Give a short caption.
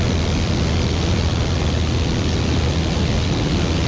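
Piper PA-28-161's four-cylinder Lycoming engine and propeller at full takeoff power through the takeoff roll and lift-off: a loud, steady low drone.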